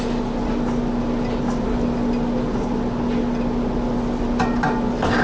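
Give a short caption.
A plastic soap log splitter being handled as a soap log is set up for cutting.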